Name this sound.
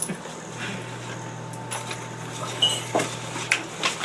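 dog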